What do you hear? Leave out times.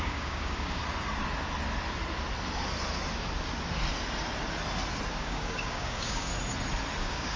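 Road traffic at a city intersection: a steady rumble of passing cars.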